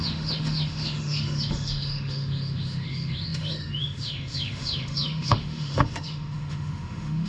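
A songbird singing a fast run of high, down-slurred chirps, about four or five a second, that stops about five and a half seconds in. Under it runs a steady low hum, and two sharp knocks come about half a second apart near the end.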